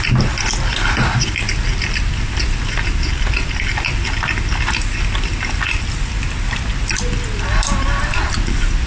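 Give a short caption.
A person faintly chewing a mouthful of microwaved beef vindaloo naan wrap, with irregular little mouth clicks as the bread is worked. The naan is really chewy.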